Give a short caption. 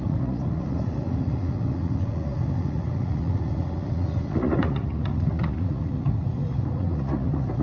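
Hidromek 310 crawler excavator's diesel engine running steadily while the bucket scoops and drops soil and rocks.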